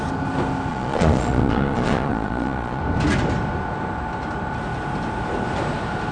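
Stamping-press line with a robot arm handling sheet-metal blanks: a steady two-tone machine whine, several sharp clanks around one and a half to three and a half seconds in, and a whine that rises and falls near the end.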